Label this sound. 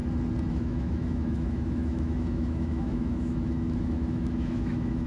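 jet engine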